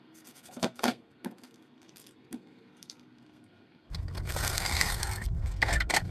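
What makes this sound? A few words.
gravel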